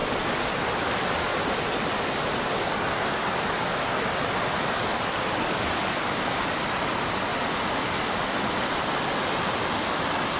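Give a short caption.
Shallow mountain creek rushing over rocks: a steady, even rush of water.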